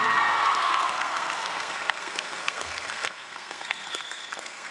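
Large audience applauding, the clapping easing off a little toward the end.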